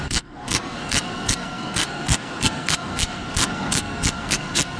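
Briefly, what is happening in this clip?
Metalworking power tools repairing rust in a car body's A-pillar. There are long stretches of harsh steady noise, broken by a short pause.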